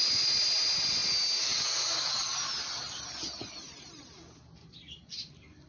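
Electric drill boring into a wooden pallet board, running at a steady high whine for about two seconds, then released and winding down, its pitch falling as it fades.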